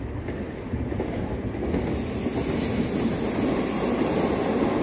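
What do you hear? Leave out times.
Metro train passing and running away round a curve.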